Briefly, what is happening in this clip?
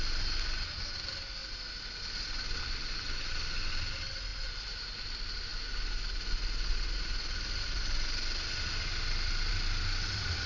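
Sodi rental go-kart engine running at racing speed, heard from a camera mounted on the kart, with a steady low rumble beneath it. The level swells and dips a few times as the kart works through the track.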